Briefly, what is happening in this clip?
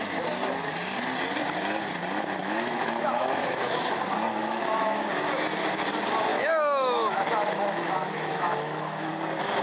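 Several banger racing cars' engines running and revving together as the pack circles a dirt oval, their pitches rising and falling over one another.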